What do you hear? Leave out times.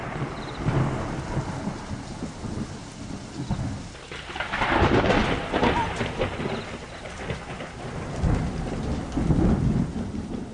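Rain and rolling thunder.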